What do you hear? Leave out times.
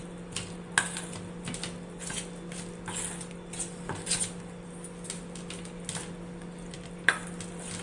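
Metal spoon stirring and beating a thick gram-flour and yogurt spice batter in a stainless steel bowl: soft wet mixing with irregular clicks and scrapes of the spoon against the bowl. A steady low hum runs underneath.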